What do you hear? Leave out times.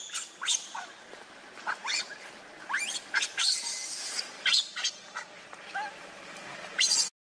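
Baby macaque crying in many short, high-pitched screams, one after another, while it begs its mother for milk.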